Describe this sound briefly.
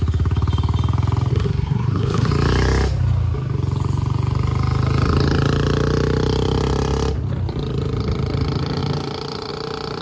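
Motorcycle engine and exhaust running under way, a deep steady low exhaust note from a big aftermarket silencer fitted to the bike.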